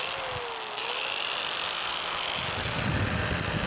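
Handheld rotary tool (Dremel) grinding metal off the housing of an oversized starter motor so it will clear the transmission plate. Its whine dips and recovers as it bites during the first second or so, then runs steadily with a grinding hiss.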